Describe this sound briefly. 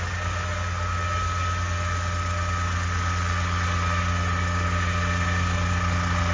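An engine running steadily, with a strong low hum and a constant high whine.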